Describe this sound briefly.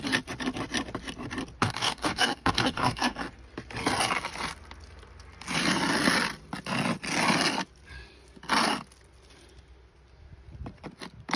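Homemade paint scraper, a steel blade bolted to a wooden handle, scraping cracked, peeling paint off old wooden clapboard siding in quick, repeated strokes.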